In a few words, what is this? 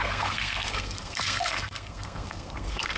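fish splashing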